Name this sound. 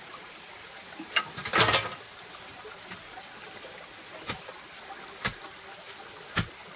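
bamboo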